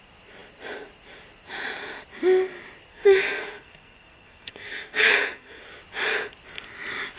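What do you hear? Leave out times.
A woman breathing hard as she runs.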